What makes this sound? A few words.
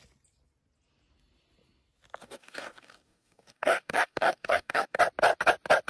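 knife scraping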